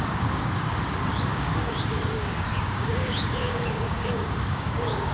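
Countryside ambience: small birds chirping in short high notes over a steady hiss, with a low repeated bird call through the middle.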